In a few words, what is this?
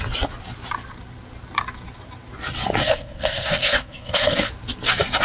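trading cards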